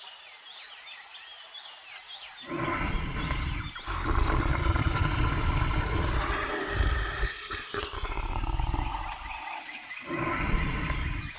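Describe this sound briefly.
Deep animal roars.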